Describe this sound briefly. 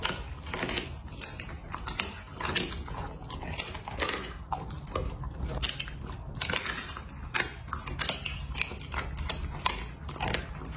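Husky-type dog chewing and crunching raw duck collarbones, close to a microphone: a steady run of wet bites and sharp irregular cracks.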